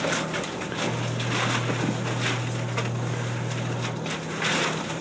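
Gift wrapping paper rustling and crinkling in irregular short bursts as it is pulled off a cardboard box, worked carefully rather than torn.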